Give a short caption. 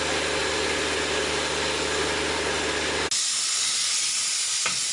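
A steady engine hum with low droning tones.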